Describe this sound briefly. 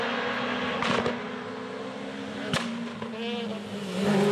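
Rally cars at full throttle, passing one after another, engines revving hard and climbing in pitch through the gears.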